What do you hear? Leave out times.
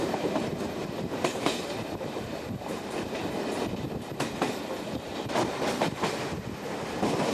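Commuter train running on the rails, its wheels clicking over the rail joints.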